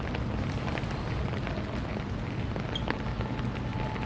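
Steady rain falling on wet pavement, an even hiss with scattered small drop ticks. A faint steady tone comes in about three seconds in.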